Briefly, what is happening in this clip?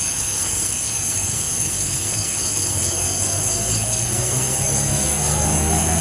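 Steady chorus of crickets calling in the night, a continuous high-pitched trill.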